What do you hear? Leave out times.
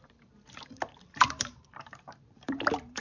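Clear red slime being squeezed and pressed by hand.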